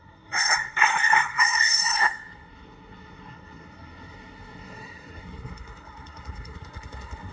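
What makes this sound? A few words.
rooster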